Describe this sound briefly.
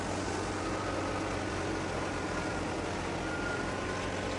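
Tractor-driven wheat thresher running steadily while threshing, its drum and fan turning with the tractor's engine driving it through the PTO shaft: one constant, loud mechanical drone with a low pulsing beat and faint steady whines above it.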